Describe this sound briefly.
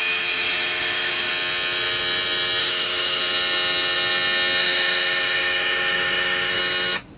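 Electric power trim and tilt motor of a 50 hp Mercury outboard running as it lowers the engine from tilted-up to vertical.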